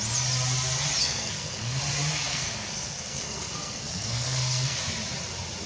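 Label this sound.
engine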